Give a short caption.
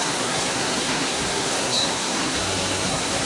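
River water rushing over rocks in a steady, even hiss.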